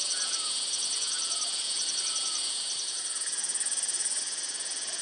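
Insects chirping in chorus: a steady high trill with a short pulsed chirp of five or six notes repeating about once a second.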